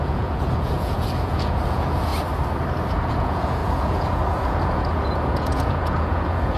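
Steady, even rumble of expressway traffic with a strong low hum.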